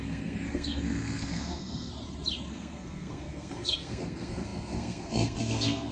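A small bird chirping: short high falling chirps, one about every second and a half, over a steady low city rumble.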